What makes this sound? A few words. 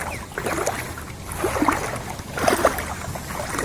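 wading footsteps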